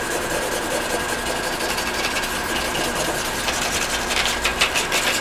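A red marker rubbing and scratching back and forth over a paper plate as it is coloured in, in quick, faint strokes.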